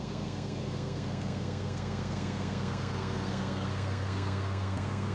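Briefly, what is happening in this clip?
Husqvarna YTH22V46 riding lawn mower's V-twin engine running steadily under mowing load, with the deck blades cutting grass.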